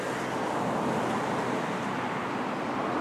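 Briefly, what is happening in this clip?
Small waves breaking and washing up a sand beach.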